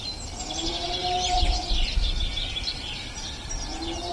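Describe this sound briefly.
Songbirds singing in a continuous chorus of trills and chirps.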